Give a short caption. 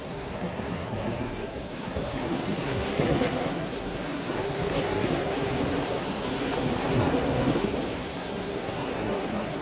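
Wind buffeting the microphone over a choppy sea, with waves washing and slapping.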